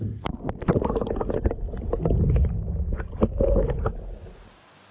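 Handheld camera knocking against the side of a small boat and plunging into the lake: repeated knocks and clicks over muffled splashing and gurgling water. About four seconds in it stops and gives way to a steady faint hiss.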